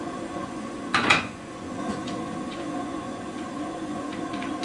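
One sharp wooden knock with a brief clatter about a second in, from handling parts at a home-built vacuum former's wooden table, followed by a few light taps and clicks. A steady hum runs underneath.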